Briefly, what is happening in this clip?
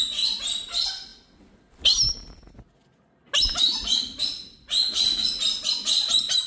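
Galahs screeching: a bout of harsh, repeated screeches, one short screech.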